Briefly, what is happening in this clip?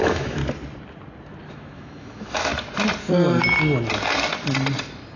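A drinking glass clinking several times, a couple of the knocks ringing briefly, with a low voice talking in between.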